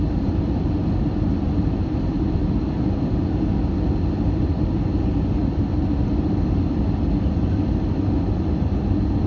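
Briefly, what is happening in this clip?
Airbus A319 cabin noise heard from a seat over the wing on low final approach: engine and airflow noise making a steady, even low rumble, with a faint thin high tone running through it.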